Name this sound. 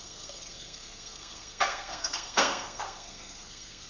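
aquarium bubbler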